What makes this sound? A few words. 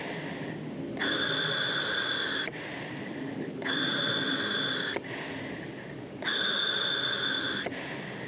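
scuba regulator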